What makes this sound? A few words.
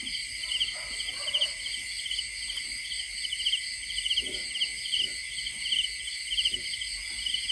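insects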